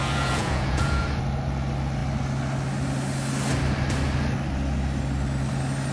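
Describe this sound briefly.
John Deere 60G mini excavator working, its diesel engine running steadily under load.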